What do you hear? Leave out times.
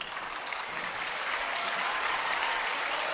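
Audience applauding.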